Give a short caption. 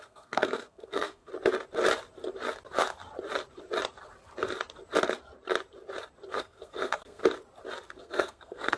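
Dry, crunchy white nakumat chunks (half and fully roasted) being bitten and chewed close to the microphone: a dense run of rapid crunches.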